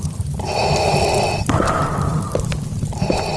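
Slow, even breathing in and out through a gas mask respirator, each breath a hissing rush, with a few faint clicks between them.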